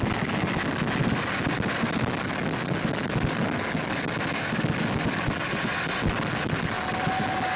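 A dense, unbroken barrage of firework explosions from a vedikettu display. The cracks and bangs run together into one continuous roar that overloads the microphone. A thin steady whistle joins about six and a half seconds in.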